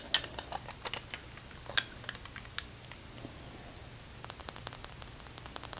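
Fingernails tapping and clicking on lip gloss tubes and their square caps: scattered sharp taps, then a quick run of taps in the last second and a half or so.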